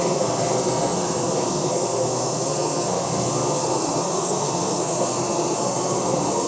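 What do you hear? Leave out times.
UV flatbed printer with Ricoh Gen5 printheads running while it prints: a steady whirring machine noise with a faint high whine.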